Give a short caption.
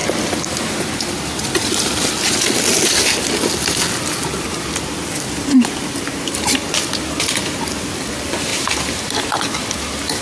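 Scattered crackles and rustles of dry leaf litter as long-tailed macaques shift and move about on it.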